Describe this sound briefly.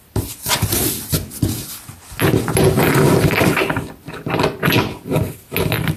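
Stones being handled and sorted on a towel.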